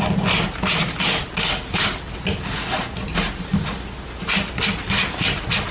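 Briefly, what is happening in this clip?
Plastic fan unit being pushed and twisted into the mounting ring of a fan-cooled jacket.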